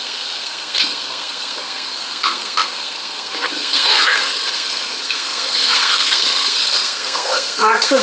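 Onions, garlic-ginger paste and cumin seeds sizzling in hot oil in a cooking pot while being stirred, with a few sharp knocks of the spoon against the pot early on. The sizzle grows louder from about three and a half seconds in.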